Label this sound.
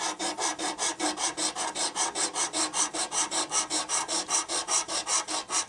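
scratch-off ticket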